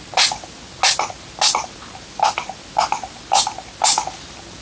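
Perfume bottle's atomizer pumped over and over: about eight short spritzes of spray, one every half second to second.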